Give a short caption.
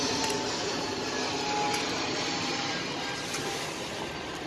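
Steady hubbub of a busy street market, with a few sharp clicks and crinkles of a plastic bag as jelly cups are dropped into it.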